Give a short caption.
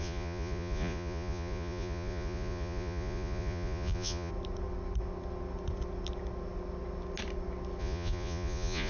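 Utility knife blade shaving curls off a translucent soap skull: irregular crisp clicks and crackles as the blade cuts.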